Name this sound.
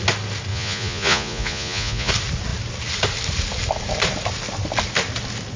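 sugarcane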